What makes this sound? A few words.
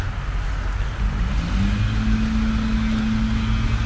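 engine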